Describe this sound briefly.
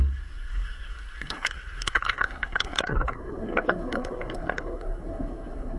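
Stream water heard from a camera held underwater: a steady low rumble and muffled rushing.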